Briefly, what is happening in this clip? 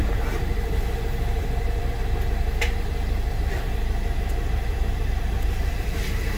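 Audi S3 8V's 2.0 TFSI four-cylinder engine idling steadily while the DSG gearbox oil warms up toward its level-check temperature, with a few light clicks.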